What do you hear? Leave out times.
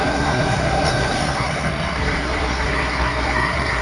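Boom truck's engine running under load while the truck-mounted hydraulic crane works, with steady whining tones that shift pitch a few times as the boom is moved.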